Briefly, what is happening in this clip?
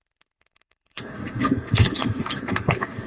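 Dead silence.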